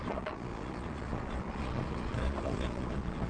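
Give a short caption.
Irregular clicks, taps and scrapes as a spin-on oil filter is screwed onto a VW Up! 1.0 petrol engine by hand, over a steady low background rumble. The clicks come in clusters.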